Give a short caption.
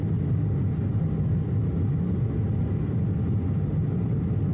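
Cabin noise of an Embraer 190 airliner in the climb: a loud, steady, deep drone of its CF34 turbofan engines and rushing airflow, with faint steady whines.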